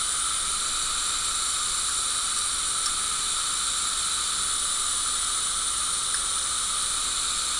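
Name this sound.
background hiss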